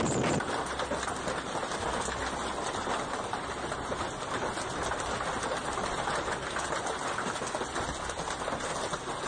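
Strong wind buffeting the microphone for about a second, then a steady, dense pelting of hail and heavy rain.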